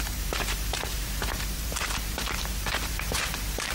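Footsteps of cloth-soled shoes on stone paving, faint quick steps at a walking pace, about three a second.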